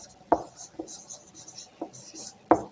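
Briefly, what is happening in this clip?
Marker pen writing on a whiteboard. It makes a faint scratchy squeak.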